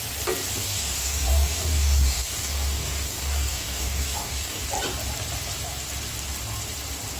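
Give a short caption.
Sliced onions sizzling as they fry in hot oil in a kadai, stirred with a wooden spatula that knocks sharply against the pan a few times.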